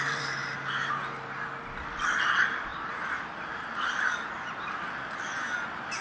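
A flock of crows cawing, harsh calls coming every second or so and overlapping, the loudest at the start and about two seconds in.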